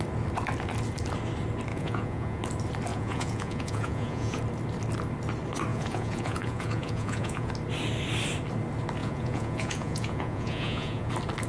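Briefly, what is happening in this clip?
Fluffy Welsh corgi licking and nibbling a dog treat held in a person's fingers: soft wet mouth clicks and smacks, coming irregularly.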